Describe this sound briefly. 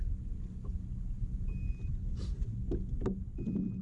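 Low, fluctuating rumble of wind buffeting the camera microphone on an open boat.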